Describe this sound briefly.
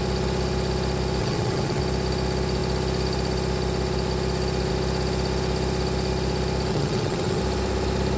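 1965 Owens generator's engine running steadily on a mix of compressed hydrogen and oxyhydrogen (HHO) gas, with a thin steady high tone over the engine note.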